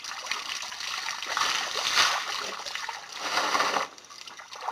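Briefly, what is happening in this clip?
Elephants drinking at a waterhole.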